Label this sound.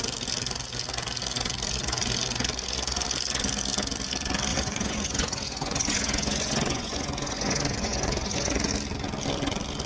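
engine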